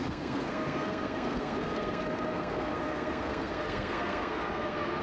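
Rolls-Royce Trent 7000 jet engines of an Airbus A330neo during its landing rollout: a loud, steady rush of engine noise with a faint steady whine through it, as the airliner slows on the runway just after touchdown.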